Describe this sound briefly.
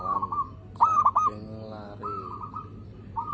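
Zebra dove (perkutut) cooing.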